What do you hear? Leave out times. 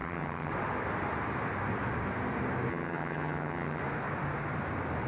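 Steady roar of city street traffic.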